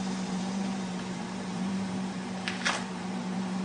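A steady mechanical hum with one strong low pitch, and a brief sharp click about three seconds in.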